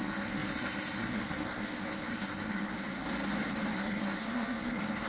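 Fire engine's engine and road noise heard from inside the cab while driving, a steady drone with no siren. The sound steps up slightly about three seconds in.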